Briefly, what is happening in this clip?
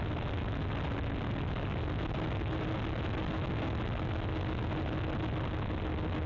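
RC model airplane's motor and propeller heard through the onboard camera, a steady hum under heavy wind rush.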